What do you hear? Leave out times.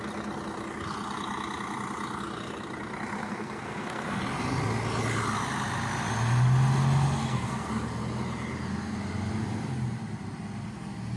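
MAN D2866 inline-six diesel of a Neoplan Centroliner city bus idling steadily while the bus stands.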